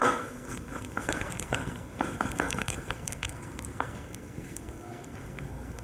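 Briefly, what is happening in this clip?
A metal pipe used as a rolling pin is rolled over clay on a wooden tabletop, knocking and clinking irregularly against the wood.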